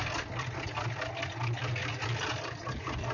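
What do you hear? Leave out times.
Cement mixer running as a washing machine: a steady mechanical drone from its motor and drum drive, with wet clothes and soapy water sloshing and clattering as the drum turns.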